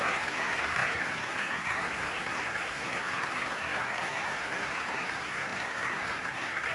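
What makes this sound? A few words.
audience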